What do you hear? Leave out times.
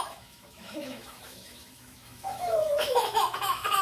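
Young children squealing and laughing in three bursts that slide down in pitch, over the steady hiss of water running from a hand shower into a bathtub.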